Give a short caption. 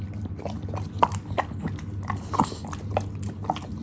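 English bulldog chewing and crunching pieces of apple, with irregular crunches and clicks over a steady low hum.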